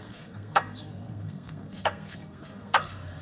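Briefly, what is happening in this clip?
Tree squirrel calling.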